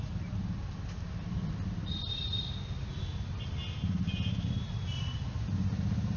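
Street traffic: motor vehicles running past with a steady low rumble that swells about halfway through.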